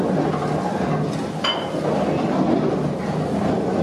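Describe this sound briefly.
Large iron gear wheels and flywheel of a mill's drive turning at speed: a steady rumbling clatter of meshing teeth.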